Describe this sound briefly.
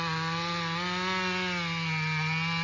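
Stihl 500i fuel-injected two-stroke chainsaw with a Westcoast Saws Barkbox aftermarket muffler cutting through a log near full throttle, its pitch sagging and recovering as the chain loads in the cut.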